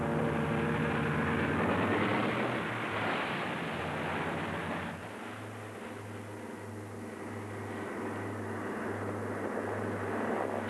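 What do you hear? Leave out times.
Twin radial engines of a World War II PBY Catalina flying boat running as it comes down onto and runs across the water, under a rushing hiss.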